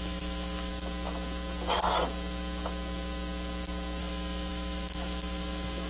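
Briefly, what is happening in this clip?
Steady electrical mains hum, with scattered faint clicks and knocks of metal clamps being handled and screwed tight against a wooden drawer.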